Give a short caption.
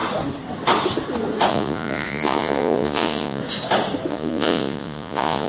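Domestic pigeons cooing.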